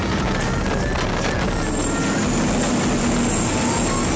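Offshore catamaran powerboat running at high speed: a loud, steady engine drone mixed with the rush of spray and heavy wind buffeting on the microphone.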